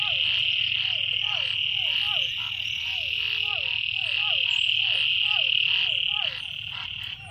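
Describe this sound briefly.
Frogs calling in a chorus: a steady high-pitched trill.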